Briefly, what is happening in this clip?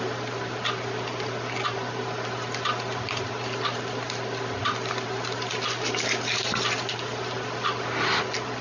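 Light clicks and taps of small plastic kit parts being handled and fitted.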